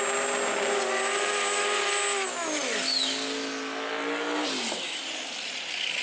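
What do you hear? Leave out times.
Drag-racing car engines revving hard during burnouts, with the rear tyres spinning.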